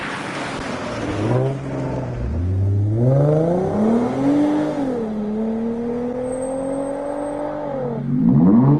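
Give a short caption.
2011 Hyundai Genesis Coupe 3.8 R-spec's V6 through an aftermarket exhaust, revved again and again, the pitch climbing and dropping with each blip.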